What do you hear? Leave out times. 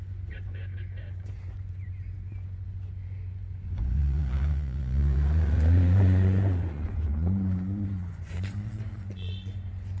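Subaru Crosstrek's flat-four boxer engine running steadily.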